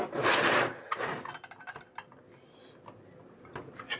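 Handling noise on a plastic scale case: a loud scraping, rubbing rush just after the start and another near the end, with small clicks and knocks between.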